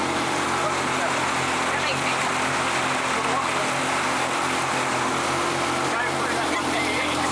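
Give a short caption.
Boat motor running at a steady cruising speed while the boat moves through the water, a constant even drone.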